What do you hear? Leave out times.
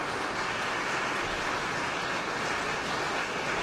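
The last piano chord dying away.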